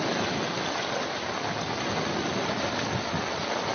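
Steady rushing noise of heavy rain and fast-flowing floodwater, with a short change in the noise just over three and a half seconds in.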